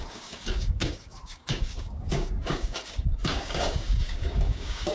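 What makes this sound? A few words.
trowel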